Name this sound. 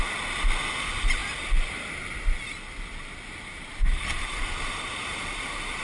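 surf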